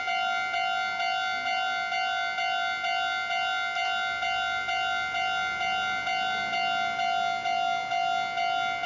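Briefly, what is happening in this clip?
Japanese level-crossing alarm bell ringing continuously in a fast, even repeating ding.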